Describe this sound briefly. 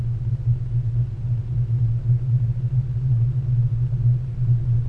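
Steady low rumble of a boat trailer being towed over pavement, with a few light knocks and rattles from the trailer and boat.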